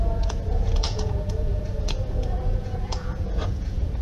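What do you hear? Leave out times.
Small screwdriver clicking and scraping on screws and a clear plastic project box while a PIR sensor module is fastened in. The clicks are irregular.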